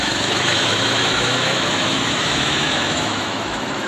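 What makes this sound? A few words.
vehicle engine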